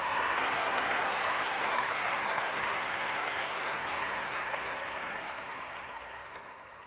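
Canned crowd applause, steady for several seconds and then fading out near the end.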